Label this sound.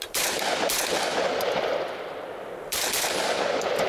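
shotgun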